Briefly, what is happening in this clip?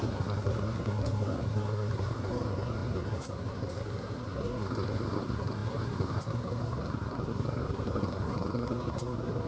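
CC 203 diesel-electric locomotive accelerating under power after a throttle notch-up: its 7FDL-8 diesel engine runs hard under the traction motors' hum.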